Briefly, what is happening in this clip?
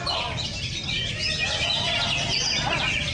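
A dense chorus of many caged songbirds, cucak ijo (green leafbird) among them, singing at once: fast overlapping chirps, whistles and trills, over a steady low background murmur.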